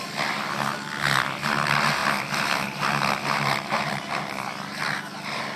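SAB Goblin 700 radio-controlled helicopter flying 3D aerobatics: its main rotor blades swoosh in repeated surges, about three a second, over a steady hum. The swooshes ease off slightly near the end.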